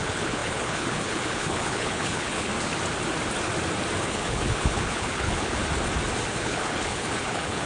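Steady rain falling on a waterlogged grass lawn and puddles, with one brief low thump about five seconds in.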